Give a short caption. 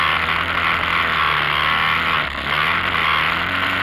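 TGB 550 quad's engine running at low revs over a rough mud track, with a few knocks from the ride.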